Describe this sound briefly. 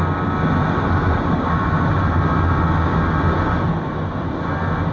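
Yamaha R15 V3's single-cylinder engine running hard at speed, with wind rushing past.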